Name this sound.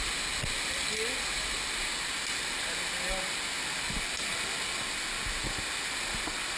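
zip line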